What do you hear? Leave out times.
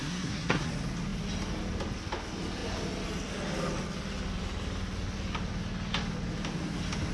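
Construction-site background noise.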